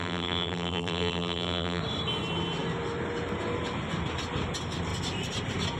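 Steady city street traffic noise, with a run of short clicks and rattles in the second half.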